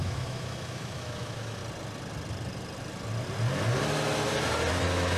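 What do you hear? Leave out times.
2022 Haval F7x's 2.0-litre turbocharged four-cylinder petrol engine idling.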